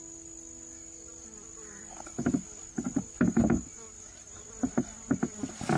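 A steady high-pitched insect buzz runs underneath. From about two seconds in, bursts of leaves and stems rustling and snapping with footsteps come in as a person pushes and climbs up through dense undergrowth.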